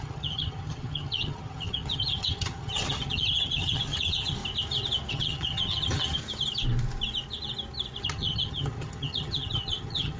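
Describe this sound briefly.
Newly hatched chicks peeping: rapid runs of short, high, falling cheeps.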